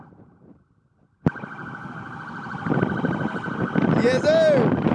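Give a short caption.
An emergency vehicle siren sounds a fast, steady warble.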